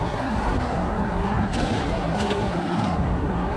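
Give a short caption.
Wind buffeting the microphone over water lapping against shoreline rocks.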